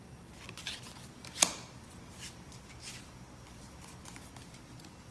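Tarot cards handled by hand: faint rustles of a card being moved, and a sharp tap about one and a half seconds in as it is laid down on the deck.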